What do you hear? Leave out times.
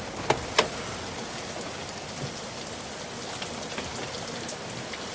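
Steady rain falling, an even hiss.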